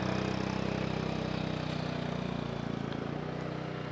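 A motor engine running steadily with a low hum, slowly fading away.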